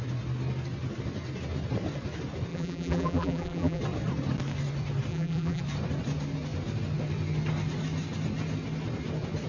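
Engine of a shuttle vehicle running steadily, its pitch rising slightly about two and a half seconds in.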